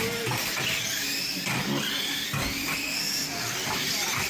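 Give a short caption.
Small radio-controlled stock cars racing: their electric motors whine, rising in pitch again and again as they accelerate, with frequent sharp knocks from cars hitting each other and the track barriers.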